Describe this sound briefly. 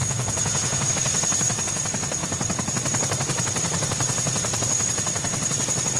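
Chinook tandem-rotor helicopter running, its rotors and turbine engines making a loud, steady, deep rumble with a hiss.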